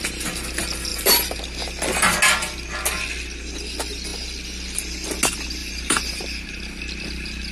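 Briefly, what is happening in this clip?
Metal hand tools and parts clinking and tapping against a car's front wheel hub and steering knuckle during a front wheel bearing replacement: scattered single knocks.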